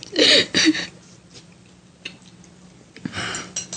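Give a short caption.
A woman laughing in short bursts.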